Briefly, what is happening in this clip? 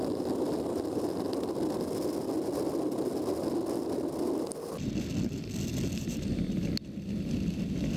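Wind and road noise at a motorcycle-mounted camera while riding a Zero SR electric motorcycle.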